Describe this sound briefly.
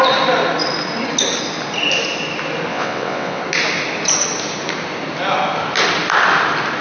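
Dodgeball play in an echoing sports hall: players shouting and calling to each other, with dodgeballs bouncing and smacking on the wooden floor.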